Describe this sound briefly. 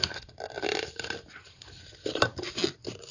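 A drinking glass being pulled out of its thin cardboard box by hand, with the cardboard tearing and crinkling and the glass scraping against it. The sound comes as irregular rustling and scraping with many short clicks.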